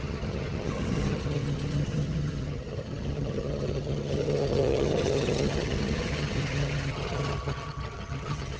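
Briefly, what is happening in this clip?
Motorised LEGO train locomotives running on plastic LEGO track: a continuous motor whir and wheel rattle.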